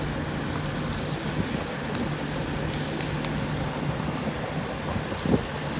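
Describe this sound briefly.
Steady hum of an idling truck engine, one constant low tone, under light outdoor noise.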